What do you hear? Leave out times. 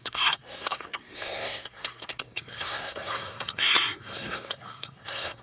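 Close-up eating sounds.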